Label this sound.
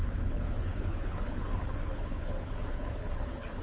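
bus traffic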